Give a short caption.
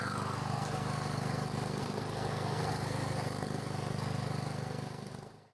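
Ride-on lawn mower engine running steadily and loudly.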